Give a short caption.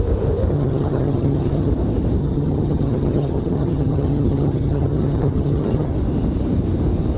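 Air China Boeing 747-400's jet engines giving a steady low rumble as it rolls along the runway after landing, with wind buffeting the microphone.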